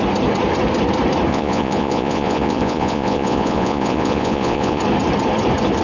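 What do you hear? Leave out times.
Small fishing boat's engine running steadily at idle, with a fast, even firing beat.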